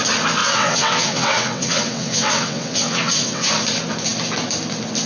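A dog spinning in tight circles after its tail, making an uneven run of short, noisy sounds, about three a second, that thin out toward the end.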